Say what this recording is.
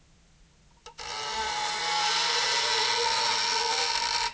Cello bow + muted ukulele 1
A poor little ukulele being abused by a cello bow. The strings were muted with some paper in order to achieve lots of unpleasant sounds.